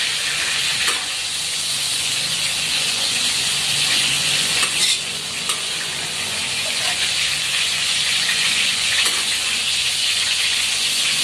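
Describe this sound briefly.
Fried potato cubes sizzling steadily in hot cooking oil, with a few light clicks of the spatula as the pieces are scooped out to drain.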